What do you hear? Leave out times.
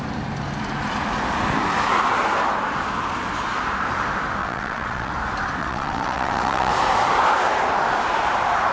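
Road and wind noise of a moving car, rising and falling in waves.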